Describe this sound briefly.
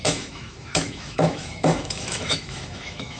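Heavy cleaver chopping a boiled crab on a thick wooden chopping block: five sharp, irregular strikes.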